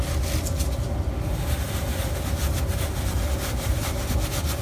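Paintbrush scrubbing chalk paint into the pile of upholstered fabric: a quick, irregular run of faint scratchy brush strokes.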